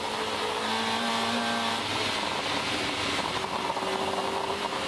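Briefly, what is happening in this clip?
Opel Kadett GT/E race car's four-cylinder engine heard from inside the cockpit under hard acceleration, its pitch climbing through each gear and dropping back at the gear changes several times.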